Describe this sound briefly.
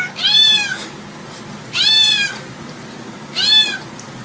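Kitten meowing over and over.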